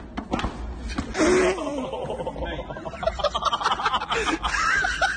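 Young people's voices shouting and laughing, with one loud yell about a second in and high-pitched laughter building toward the end.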